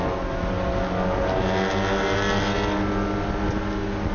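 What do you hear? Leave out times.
A Spec Miata race car's four-cylinder engine heard from inside the cabin, revving up and falling back again and again at low road speed.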